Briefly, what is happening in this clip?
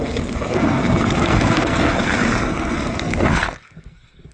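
Water rushing and gurgling past a GoPro held underwater on a pole alongside a moving yacht, a dense muffled wash.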